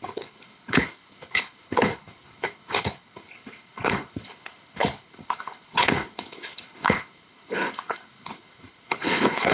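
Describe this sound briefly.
A large mass of slime being kneaded and pressed by hand in a plastic tub.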